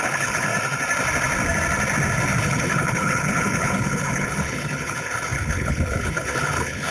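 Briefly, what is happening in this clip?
Muffled underwater noise picked up through a dive camera's housing.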